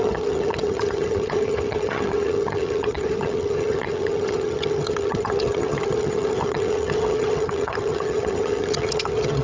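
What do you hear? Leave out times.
A steady low hum runs throughout, with scattered light clicks and ticks.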